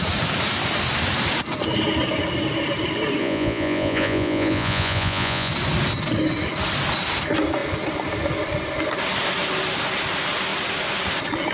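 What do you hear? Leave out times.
Tropical rainforest ambience: insects buzzing and droning steadily in high tones.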